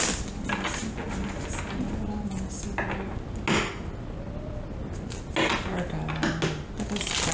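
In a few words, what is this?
playing cards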